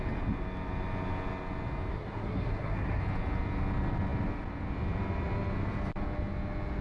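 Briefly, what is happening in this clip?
Simson two-stroke moped engine running at a steady speed under way, with wind rush on the microphone.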